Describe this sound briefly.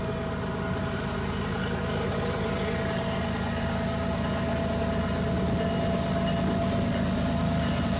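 Diesel-hauled freight train approaching and passing, led by a GE ES44AC locomotive with a BNSF C44-9W behind it, their engines running under power.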